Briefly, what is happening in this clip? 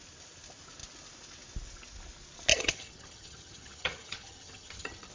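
Sliced onions frying in olive oil in a skillet, a steady sizzle. A few sharp knocks and clicks of kitchen utensils break in.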